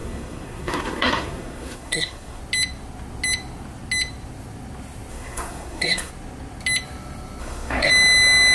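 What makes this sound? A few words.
rice cooker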